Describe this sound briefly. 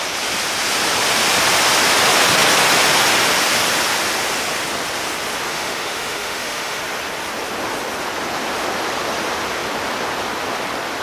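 Ocean surf washing steadily.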